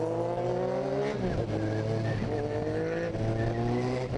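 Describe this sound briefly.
Four-cylinder motorcycle engine with a 4-into-1 exhaust accelerating hard.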